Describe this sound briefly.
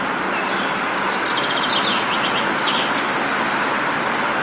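Small birds chirping over a steady outdoor background hiss.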